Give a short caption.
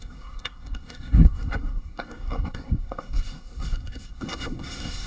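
Light clicks, taps and rubbing of small metal and plastic parts being handled and fitted at a truck's transmission bellhousing, as the throwout bearing is slid onto the input shaft.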